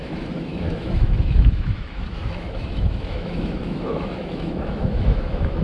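Wind buffeting the microphone and tyre rumble from a mountain bike ridden over a rough farm track, an uneven low rumble that swells and fades.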